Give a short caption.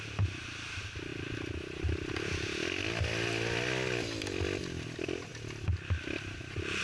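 Youth racing quad's engine revving up and easing off again and again with the throttle.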